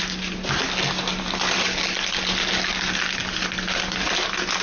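Clear plastic bag and newspaper packing crinkling and rustling in the hands as parts are unwrapped, in a continuous irregular crackle.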